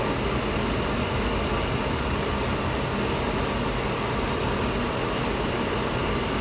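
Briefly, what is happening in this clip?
Automatic instant-ramen cooker running while a bowl of ramen cooks on its induction plate: a steady electrical hum with fan noise.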